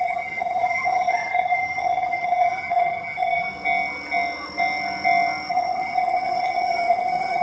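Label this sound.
crossing bell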